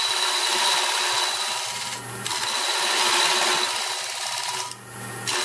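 Carbide cutter on a Jamieson boring bar taking a light clean-up cut inside a spinning mesquite hollow vessel on a wood lathe: a steady hissing scrape of wood being shaved. It breaks off twice, briefly about one and a half seconds in and again near the end, when the cutter comes off the wood and only the lathe's low hum is left.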